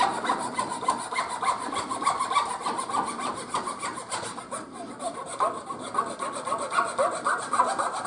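Fine-toothed hand saw cutting through a thin wooden dowel pin in quick, steady back-and-forth strokes, about five a second, stopping shortly before the end. The pin is being trimmed down to its retaining ring.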